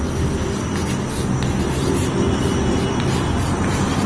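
Chalk scratching on a blackboard as a word is written by hand, with short strokes and light taps, over a low steady room hum.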